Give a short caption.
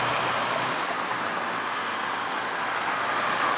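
Road traffic on a city street.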